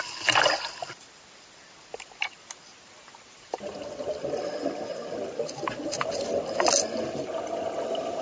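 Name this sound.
water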